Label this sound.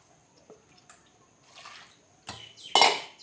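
kitchen tap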